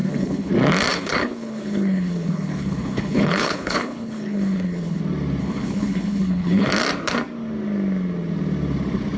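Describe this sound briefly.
2010 Jaguar XK's 5.0-litre V8 through a Spires Stage 2 stainless steel exhaust, revved while stationary.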